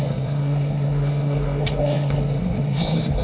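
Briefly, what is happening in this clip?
Home mechanical ventilator running.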